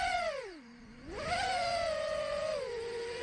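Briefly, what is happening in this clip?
Brushless motors and Gemfan 4052 propellers of a 4-inch FPV quadcopter whining, picked up by a camera on the drone.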